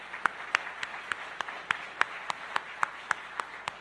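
Audience applauding, with one clapper close by giving sharp, evenly spaced claps about three or four times a second over the general applause.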